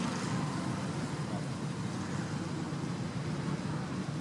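Steady low rumble of background noise, even throughout, with no distinct calls or knocks.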